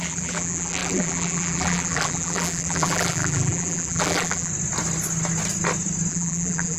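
Crickets chirring in a steady high-pitched trill, with several short crinkling rustles of a woven plastic sack as the cats pounce and scramble on it.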